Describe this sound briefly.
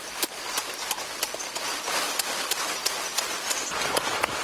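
Close wet chewing, lip-smacking and slurping of someone eating cooked octopus by hand.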